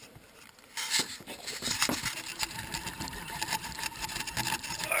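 A fishing reel rasping steadily while a hooked catfish is fought on a bent rod. It starts about a second in.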